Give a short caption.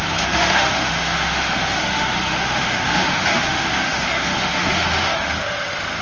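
Kubota L50-series tractor's turbocharged diesel engine running steadily under load as it pulls a disc implement through sandy soil.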